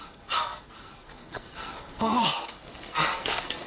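A man out of breath after a run, panting in about three heavy gasps; the one about two seconds in is voiced, falling in pitch.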